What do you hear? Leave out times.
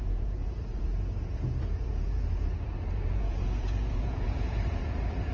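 Shuttle bus running, heard from inside: a steady, deep rumble of engine and road noise.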